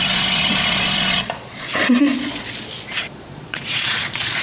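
Small electric air pump running steadily, blowing air through a tube into a bubble of clear slime, cuts off suddenly about one and a half seconds in. Then hands press the slime flat, giving several short, soft rustling squishes.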